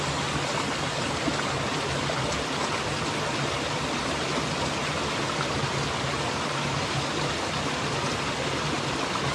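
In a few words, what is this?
stream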